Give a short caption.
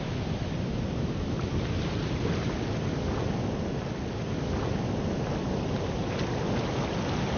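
Ocean surf washing onto the beach in a steady wash of noise, with wind blowing on the microphone.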